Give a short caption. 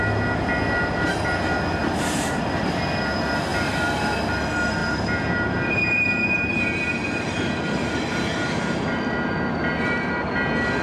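BNSF diesel freight train rolling past at a level crossing, with steady wheel and car rumble, while the crossing's warning bell rings in an even repeating pattern. A brief high squeal comes late on, and the bell keeps ringing after the train clears.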